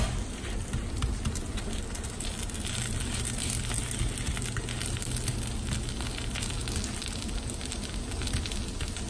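A folded, filled dosa frying in a non-stick pan: a faint, steady sizzle with scattered small crackles. A single sharp knock comes just after the start.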